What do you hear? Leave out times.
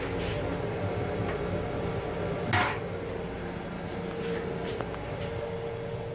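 Hinged metal waste-bin flap in a railcar restroom.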